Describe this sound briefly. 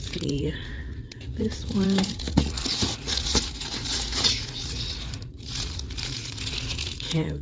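Clear plastic shrink-wrap crinkling and rustling as wrapped canvas wall-art boards are handled, slid and flipped through on a store shelf.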